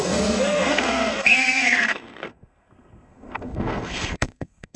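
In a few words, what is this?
FPV drone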